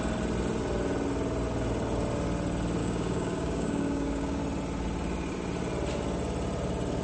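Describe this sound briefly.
Izuhakone Railway Daiyuzan Line electric train running with a steady rumble.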